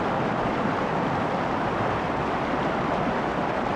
Sound effects > Natural elements and explosions
River Pöhla / Fluss Pöhla
The River Pöhla between Brettmühle and Königswalde in Germany.
rush, flowing, water, river, field-recording, rushing, flow